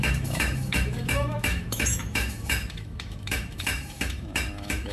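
Steel pliers knocking and scraping against the metal end cap of a titanium motorcycle exhaust muffler, a regular run of sharp metallic clinks about three a second, as stuck packing is pulled and knocked loose.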